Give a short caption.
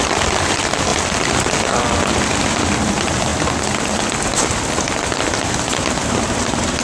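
Steady rain falling, with many close drops ticking sharply on nearby surfaces.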